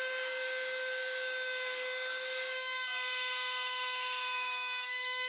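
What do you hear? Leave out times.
Felder K500S table saw running with a steady whine while its blade is raised up through a blank zero-clearance insert, cutting its own slot.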